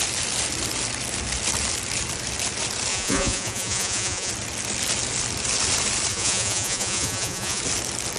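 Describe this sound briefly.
Clear plastic food-prep gloves crinkling and rustling as hands wrap and press bread dough around a hot dog.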